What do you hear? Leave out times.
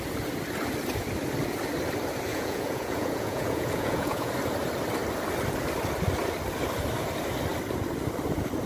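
Rough ocean surf breaking over rocks: a steady rushing wash of waves and foam.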